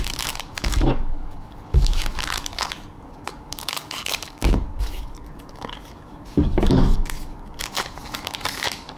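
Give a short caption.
Foil trading-card booster pack wrapper crinkling and rustling in the hands as it is cut open with scissors and the cards are pulled out, in a string of irregular crackly bursts.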